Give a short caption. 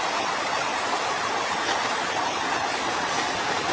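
Steady, even noise of factory machinery running, with no distinct knocks or tones.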